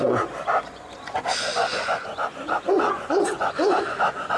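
A dog whining in a run of short, high yips, several a second, with louder falling whines in the second half.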